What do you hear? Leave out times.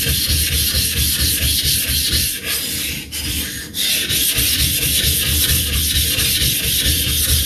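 Flattening plate scrubbed back and forth over a wet Imanishi Bester #1000 waterstone, a steady gritty rubbing, to level a stone whose surface is not flat out of the box.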